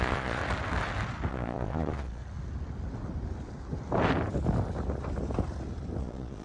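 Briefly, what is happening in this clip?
The VW Passat driving hard through soft, sticky sand, its engine kept under load to hold momentum: a steady low rumble with tyre and body noise, and gusts of wind buffeting the microphone.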